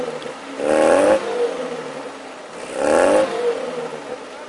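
Lada Niva engine revved hard in three bursts about two seconds apart, dropping back between them, as the car spins its wheels stuck in deep snow.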